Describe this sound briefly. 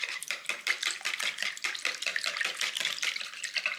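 Wire whisk stirring cream of mushroom soup and milk in a plastic mixing bowl: faint, rapid clicking and scraping of the whisk against the bowl.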